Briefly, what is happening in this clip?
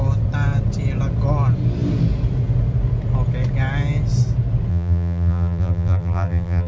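Car engine and road noise heard from inside the cabin while driving: a steady low drone.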